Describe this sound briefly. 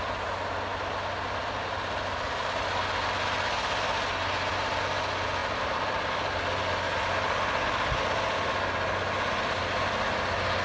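John Deere 9620RX four-track tractor, with its 15-litre Cummins six-cylinder diesel, running steadily under load while pulling a Vaderstad TopDown disc cultivator through ploughed soil.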